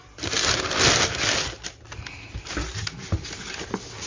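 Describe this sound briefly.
A cardboard shipping box being opened by hand: packing tape torn open and crumpled kraft-paper packing rustled and crinkled, in irregular bursts with sharp clicks of cardboard handling.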